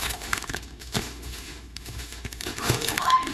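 Foil trading-card pack wrappers crinkling in short, irregular crackles as they are pulled open by hand. A voice is heard briefly near the end.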